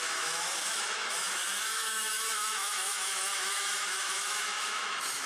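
Zenoah 29cc two-stroke engine with a Samba tuned exhaust pipe on a 1/5-scale MCD W5 RC truck, running under throttle as the truck drives. It revs up about half a second in, holds high, and drops back near the end.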